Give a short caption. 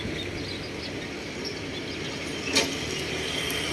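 Steady outdoor background rumble.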